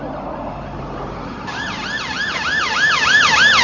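Ambulance siren in its fast yelp, the tone sweeping up and down about three times a second. It comes in about one and a half seconds in and grows steadily louder as the ambulance approaches.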